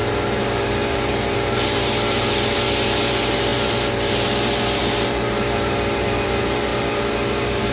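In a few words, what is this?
paint sprayer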